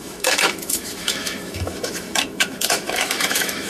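Irregular light clicks and rustles of a charging cable being untangled and pulled out of a cardboard box.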